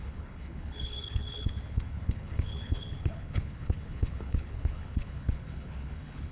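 A barber's hands striking a man's head in a quick, even run of about fourteen thumps, some three a second, as part of a head massage; the strikes then stop.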